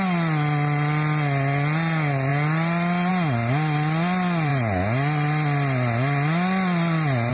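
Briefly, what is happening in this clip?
Husqvarna 365 two-stroke chainsaw running at full throttle while cutting into the thick trunk of a rain tree.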